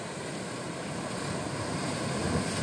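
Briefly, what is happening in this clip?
Sea waves surging against shoreline rocks and building up.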